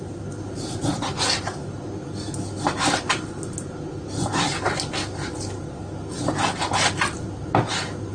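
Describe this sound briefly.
Kitchen knife slicing raw chicken breast into strips on a plastic cutting board.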